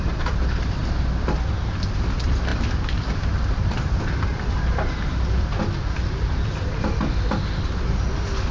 tilburg, cloister garden, rain
international soundmap : social ambiences/ listen to the people in & outdoor topographic field recordings